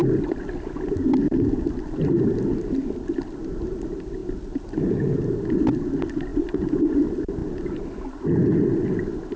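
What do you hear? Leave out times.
Muffled underwater rumbling and swishing of water moving around a camera held below the surface, rising and falling in uneven swells, with a few sharp clicks.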